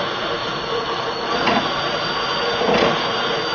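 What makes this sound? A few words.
cordless drill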